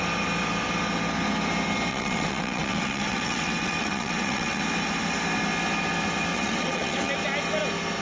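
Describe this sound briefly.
A 5 HP stoneless atta chakki (electric flour mill) running with a loud, steady machine hum made of several steady tones.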